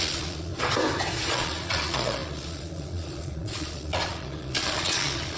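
A few faint knocks and rustles, the loudest about a second in, over a steady low hum.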